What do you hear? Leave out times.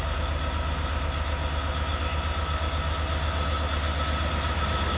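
Diesel freight locomotive engine running steadily close by with a deep, even hum, slowly getting louder. A few short clicks sound over it.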